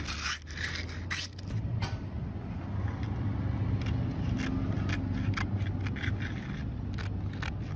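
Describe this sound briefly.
Sandpaper rubbing and scraping on metal welding rods.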